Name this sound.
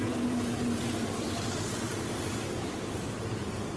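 train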